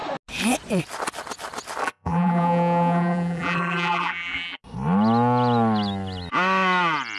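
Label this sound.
cow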